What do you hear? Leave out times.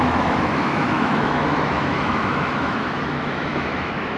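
Three-cylinder Peppercorn A1 Pacific steam locomotive 60163 Tornado working hard with a passenger train, the exhaust and the train's running making a steady rumbling rush.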